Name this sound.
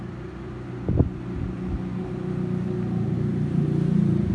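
rumble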